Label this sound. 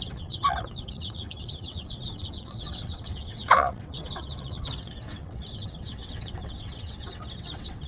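chick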